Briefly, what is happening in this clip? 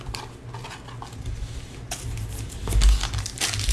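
Crinkling of foil trading-card pack wrappers and trading cards being handled.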